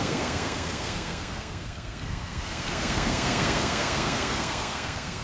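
Small surf waves breaking and washing up a sandy beach, the rush swelling twice about three seconds apart, with wind buffeting the microphone.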